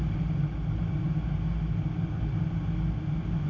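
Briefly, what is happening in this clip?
Piper PA-25-235 Pawnee's six-cylinder Lycoming O-540 engine and propeller droning steadily in flight, heard from inside the cockpit.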